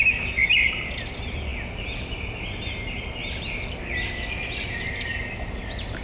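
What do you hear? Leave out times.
Small birds chirping: a steady run of short, high chirps.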